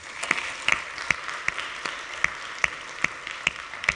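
Light applause from a small audience: a steady patter of clapping, with a dozen or so individual claps standing out sharply.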